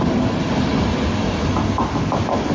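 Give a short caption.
Long passenger train hauled by an electric locomotive running through a station.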